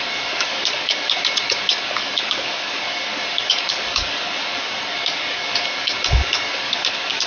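Computer keyboard keys clicking as a web address is typed, in quick spurts with short pauses between them.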